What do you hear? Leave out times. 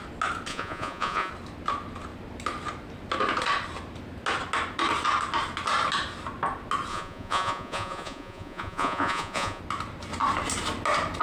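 A plastic yogurt tub is knocked and scraped against the rim of a mixing bowl as it is emptied into cake batter, giving a run of irregular clicks and knocks.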